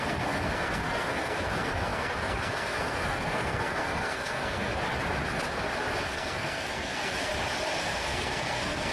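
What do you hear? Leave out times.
Passenger train hauled by an LDH diesel-hydraulic locomotive running at speed, heard close to the locomotive: wheels clattering over the rails in a steady rush of noise.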